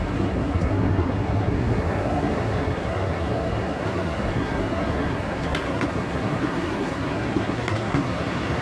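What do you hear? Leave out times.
Boeing 747-200 freighter's four jet engines at takeoff power during the takeoff roll and climb-out.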